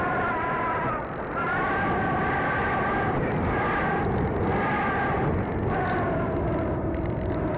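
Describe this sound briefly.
Electric motor and propeller of a Sky Surfer RC glider whining steadily in flight, heard close up from a camera on the plane over a rushing noise.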